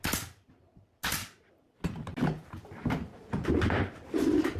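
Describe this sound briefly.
Irregular knocks and thunks mixed with sharp clicks, some in quick runs of three to five, from hand work with pieces and tools during woodworking.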